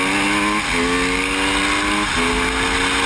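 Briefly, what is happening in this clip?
Aprilia SXV supermoto's V-twin engine heard from on board at race pace, its pitch climbing several times as it accelerates and falling away as it backs off for corners, over a low rush of wind.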